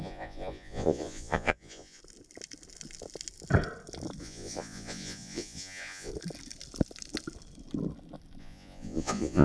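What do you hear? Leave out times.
Water heard through an underwater camera: a steady low rushing and gurgling of water moving past it, with many sharp clicks and knocks throughout.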